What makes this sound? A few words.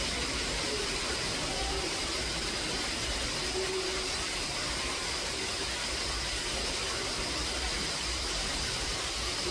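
noise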